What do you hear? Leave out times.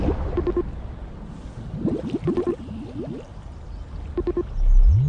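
Water bubbling and gurgling as a weed-draped submarine periscope breaks the surface.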